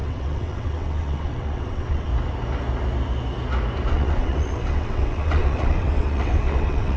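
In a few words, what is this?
subway train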